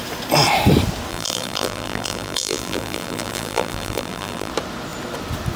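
Scattered light clicks and clinks as the WHILL Ri scooter's frame and fittings are handled by hand, with a soft low thump about a second in.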